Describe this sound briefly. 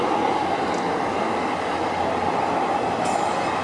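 E259-series Narita Express electric train passing close by.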